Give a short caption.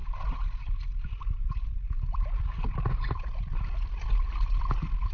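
Sea water sloshing and gurgling over a steady low rumble, with many small irregular clicks and splashes.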